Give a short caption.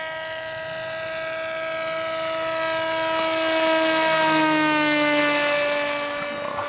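Radio-controlled HobbyKing SuperG autogyro making two low passes.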